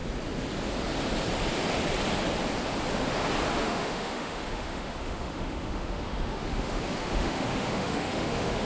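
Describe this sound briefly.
Ocean surf on a sandy beach.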